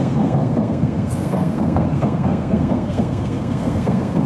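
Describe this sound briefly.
Piccadilly line 1973 Stock Tube train running along the platform: a steady rumble of wheels on rail, with some wheel squeal and clatter. Short bursts of air hiss come through several times.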